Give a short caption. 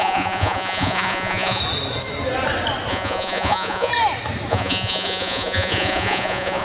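Indoor basketball game sound in a large gym: a ball bouncing on the hardwood court among indistinct voices of players and spectators, echoing in the hall.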